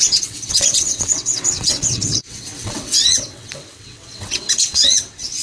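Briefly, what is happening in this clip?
Sogon sunbird singing.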